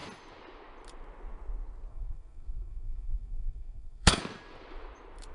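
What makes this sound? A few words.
revolver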